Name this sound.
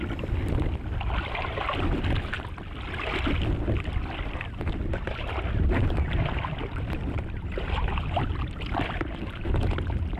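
waves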